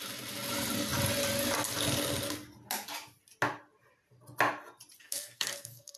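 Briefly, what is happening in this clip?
JACK F4 single-needle lockstitch industrial sewing machine running steadily, stitching.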